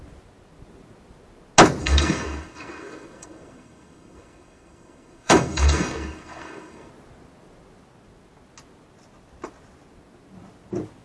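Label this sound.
rifle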